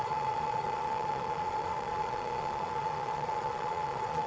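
Zhuomao ZM-R5830 BGA rework station running a heating cycle, with its hot-air heaters and fans blowing. It makes a steady airy whir with one clear whine and a fainter lower tone, while it heats a chip toward the 260 °C melting point of lead-free solder so the chip can be lifted off.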